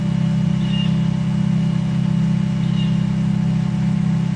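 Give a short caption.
Steady low background hum, unchanging throughout.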